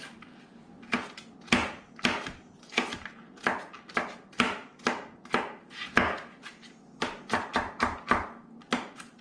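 Chef's knife chopping green bell pepper on a plastic cutting board: steady, sharp knocks about three a second.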